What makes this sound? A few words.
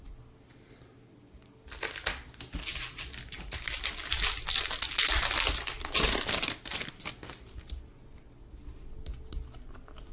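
card pack wrapper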